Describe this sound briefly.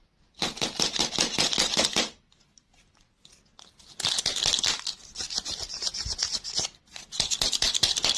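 Plastic film wrapper on a toy-surprise lollipop ball being handled and peeled off by hand. It starts with two runs of quick, even strokes on the wrapper.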